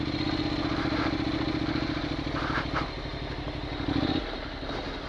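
Honda 750X DCT's parallel-twin engine running steadily at low speed under light throttle. A little over three and a half seconds in, the engine note drops and thins, with a few faint clicks over the top.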